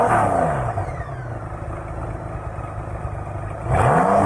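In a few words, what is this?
trike exhaust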